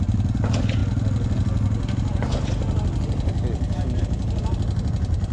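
ATV engine running steadily with a low, fast-pulsing exhaust note, plus a couple of short clicks or knocks about a half and two seconds in.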